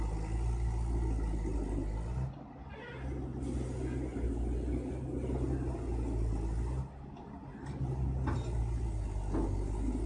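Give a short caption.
Mahindra tractor's diesel engine labouring under a heavily overloaded log trailer, heavy enough to lift the tractor's front wheels. The engine note shifts up and down, with two brief dips in level late on.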